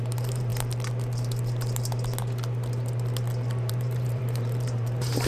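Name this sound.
chicken in bowl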